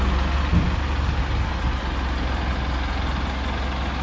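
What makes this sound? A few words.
truck engine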